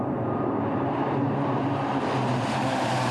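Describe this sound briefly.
C-27J Spartan twin-turboprop transport making a low pass.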